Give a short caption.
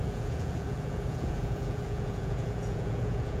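A Thames river boat's engines running steadily under way: a constant low drone with a faint steady hum above it.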